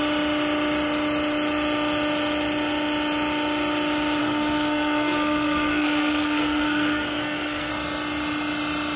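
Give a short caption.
Hydraulic clothing baler's motor and pump running with a steady machine hum.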